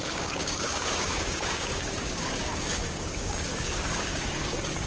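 Wind buffeting the microphone over small waves lapping against a rocky lakeshore: a steady, even rush with a low rumble.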